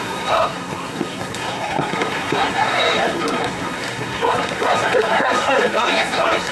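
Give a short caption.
Shouting voices of players and coaches on a soccer field.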